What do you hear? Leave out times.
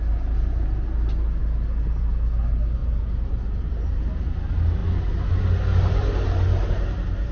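Town-centre street traffic: a steady low rumble of engines.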